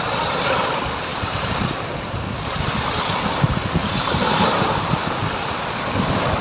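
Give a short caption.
Small sea waves breaking and washing up a sandy beach.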